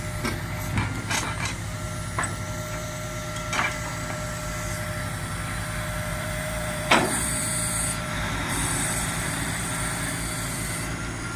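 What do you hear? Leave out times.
Boom truck's engine running steadily, powering the knuckle-boom crane, with a few sharp knocks.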